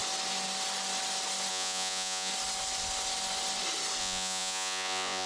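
High-pressure washer spraying water: a steady, even hiss with a constant thin whine and low hum from the pump motor, the jet blasting moss and grime off a truck's engine.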